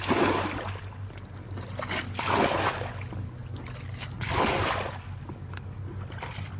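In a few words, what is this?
water splashing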